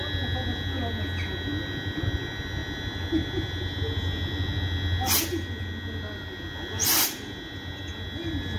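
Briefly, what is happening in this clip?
Electric locomotive standing under the catenary with its electrical equipment and cooling running.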